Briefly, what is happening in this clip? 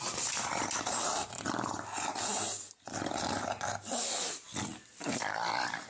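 English bulldog growling in play over a tennis ball: a long, rough gremlin- or monster-like growl, broken by a few short pauses.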